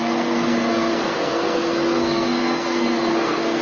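Electrolux Power System Z1710 upright vacuum cleaner's 1400-watt motor running steadily with a constant whine, as the cleaner is pushed over carpet.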